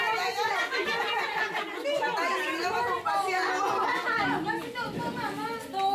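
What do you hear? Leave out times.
A group of people talking and calling out over one another, with children's voices among them: lively overlapping chatter.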